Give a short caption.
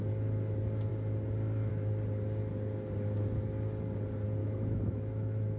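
Fishing boat's engine running at a steady speed, a constant low drone with a steady higher hum riding on it.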